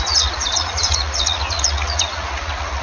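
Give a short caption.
Songbirds chirping and singing in woodland, in repeated bouts of short high notes, over a steady low rumble.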